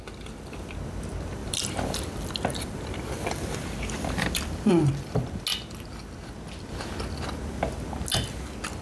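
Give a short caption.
Close-miked chewing and wet mouth sounds from someone eating a potato dipped in seafood sauce.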